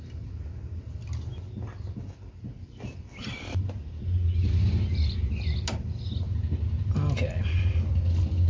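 Light metallic clicks of steel feeler gauge blades being handled and slid between rocker arms and valve stems, over a low rumble that grows louder from about halfway through.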